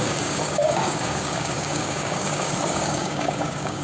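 Chicken, olives and tomato sauce sizzling steadily in a pan on the stove, with one light knock about a second in.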